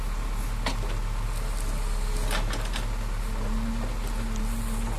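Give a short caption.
JCB 3DX backhoe loader's diesel engine running steadily under load as the backhoe arm digs. Several clanks and scrapes of the bucket against rocks and soil come through it.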